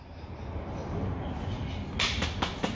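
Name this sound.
tools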